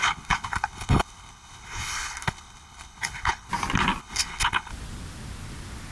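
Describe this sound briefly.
Plastic DVD case being handled and turned over.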